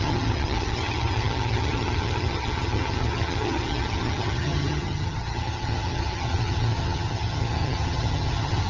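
Bulldozer's diesel engine running steadily, then picking up speed about four and a half seconds in and running louder after that.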